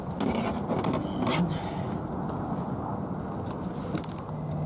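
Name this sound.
sewing machine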